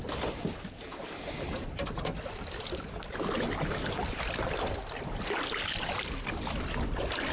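Water splashing as a large skate thrashes at the surface beside a small boat and is hauled up by hand, over a steady rumble of wind on the microphone. The loudest burst comes near the end as the skate is lifted.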